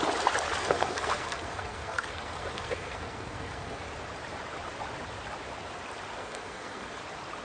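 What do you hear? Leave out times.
Shallow creek water running steadily over rocks.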